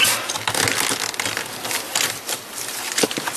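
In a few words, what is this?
tapping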